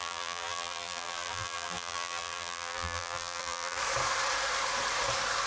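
Chicken, onion and ground walnut frying over high heat in a pot, a steady sizzle that grows a little louder about two and a half seconds in. A few soft knocks of the spatula against the pot come as the mixture is stirred.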